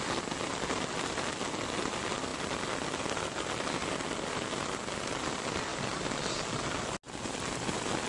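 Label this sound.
rain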